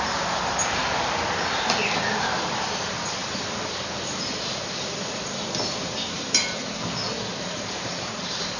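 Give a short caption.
Chicken-feet soup at a full boil in a large aluminium pot: the broth bubbles with a steady hiss.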